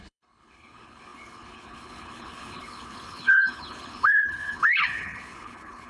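Clear whistled notes over a faint steady hiss: a short held note, then a longer one that rises and holds, then a quick upward sweep.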